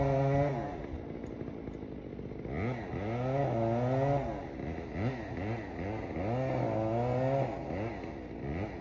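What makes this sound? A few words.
chainsaw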